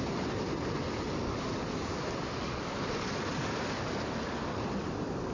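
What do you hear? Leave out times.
Ocean surf washing continuously into the shallows, with wind on the microphone.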